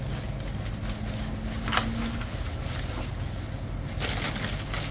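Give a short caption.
Plastic snack wrappers crinkling and rustling as packets are handled and taken off shop shelves, in scattered short crackles over a steady low hum.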